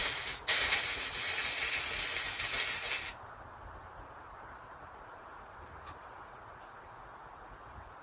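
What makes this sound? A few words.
spray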